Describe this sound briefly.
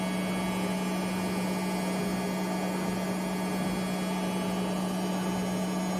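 Washing machine running its spin cycle: a steady hum with one strong low tone, unchanging throughout.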